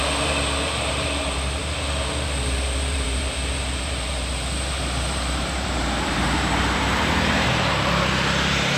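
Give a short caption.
Diesel engine of a light truck labouring up a steep, sharp uphill bend.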